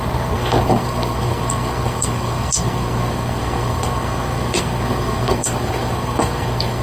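Scattered small clicks and taps of fingernails on a plastic jar of body scrub as its lid and inner seal are picked open, about eight in all, the sharpest nearly three seconds in, over near silence.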